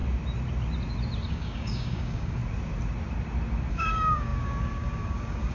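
A domestic cat gives one long, drawn-out yowl about three and a half seconds in, dipping slightly in pitch and then holding steady for nearly two seconds: a hostile cry at another cat in a standoff. A steady low rumble runs underneath.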